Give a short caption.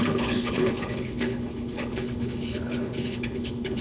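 Hands threading the nut up onto a bathroom sink pop-up drain body and handling the drain parts: irregular clicks, knocks and rubbing of the parts.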